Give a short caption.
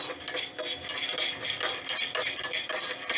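Steel ladle stirring peanuts as they dry-roast in a pan.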